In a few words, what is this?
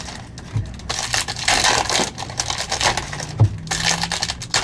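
card pack wrapper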